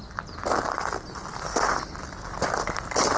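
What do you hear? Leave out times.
Footsteps of a person walking on a sandy, gravelly woodland path.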